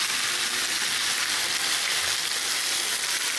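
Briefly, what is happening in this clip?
Chickpeas and potato pieces frying in oil in a pan, a steady, unbroken sizzle.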